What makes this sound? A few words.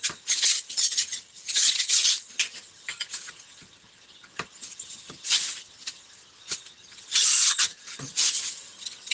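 cordless drill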